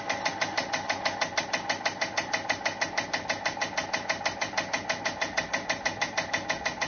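Mechanical wristwatch movement, caseback off, ticking steadily as its escapement beats, about five to six sharp ticks a second.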